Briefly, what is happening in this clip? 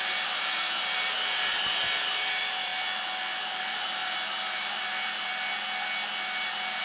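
Router spindle of a homemade CNC machine running steadily while its bit mills a finishing pass in a polystyrene foam panel.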